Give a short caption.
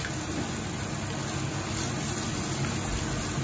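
Sliced onions sizzling steadily in coconut oil in a frying pan, fried to a deep golden brown, as a wooden spatula stirs them, tapping the pan a few times.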